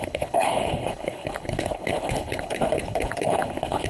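Footsteps of a person running on gravel, heard from a body-worn camera: a steady beat of about three steps a second.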